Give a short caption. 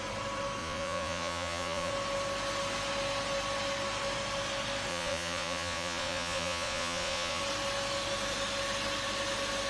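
A vertical plastic colour mixer running, with a steady hum and two constant whining tones, over a hiss as plastic granules run out through its stainless-steel discharge chute.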